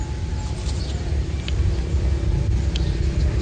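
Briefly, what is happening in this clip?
Outdoor background.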